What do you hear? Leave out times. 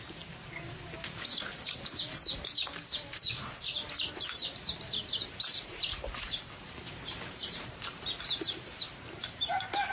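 Chicks peeping, a fast run of short, high, falling notes that keeps going.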